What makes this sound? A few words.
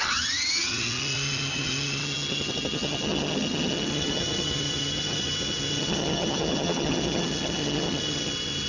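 RC helicopter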